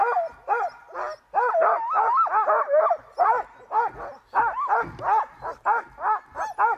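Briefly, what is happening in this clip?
A team of sled dogs barking and yelping excitedly, many rapid overlapping calls, typical of dogs eager to run.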